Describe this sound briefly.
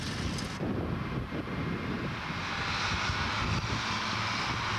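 Diesel engines of construction vehicles working a building site, among them a tractor pulling a trailer, running steadily. The sound changes abruptly at several cuts between shots.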